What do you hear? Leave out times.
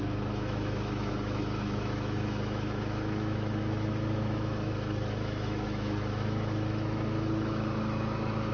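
Cub Cadet SC500K walk-behind lawn mower with a 173cc engine, running at a steady speed while cutting grass.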